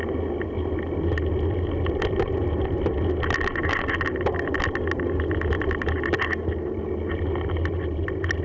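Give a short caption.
Bicycle rolling along a tarmac path, heard through a camera mounted on the bike: a steady rumble and rattle from the tyres and frame, with scattered clicks and knocks over bumps.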